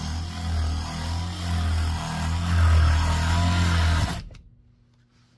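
Impact drill boring through a stainless steel strap clamped in a vise: a steady motor hum under a harsh grinding hiss from the bit on the metal, with a bit not made for stainless. The drilling stops abruptly about three-quarters of the way through.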